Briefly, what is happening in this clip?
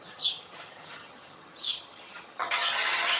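Small plastic toy pieces clicking and rattling in the hands, in two bursts.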